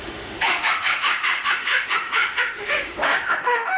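White cockatoo calling in a rapid run of short clucking calls, about five a second, starting about half a second in.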